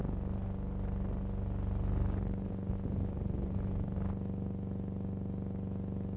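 Biplane engines running as the aircraft fly low overhead, a rough drone with a fast pulse on an old, worn soundtrack. About four seconds in, the sound changes abruptly to a steady, even hum.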